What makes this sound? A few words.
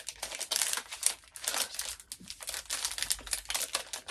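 wrapper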